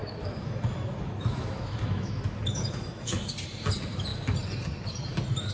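Basketball being dribbled on an indoor court: irregular thuds of the ball striking the floor, over steady low background noise of the gym.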